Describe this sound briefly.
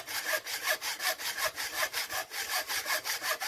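Hand saw cutting through a timber board, with fast, even back-and-forth strokes.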